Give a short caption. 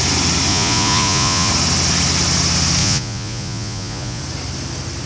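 A steady mechanical hum under a high-pitched buzz, with faint scattered chirps and ticks.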